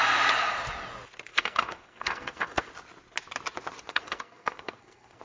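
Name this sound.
heat gun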